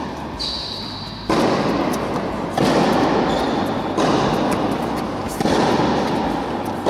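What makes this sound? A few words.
tennis ball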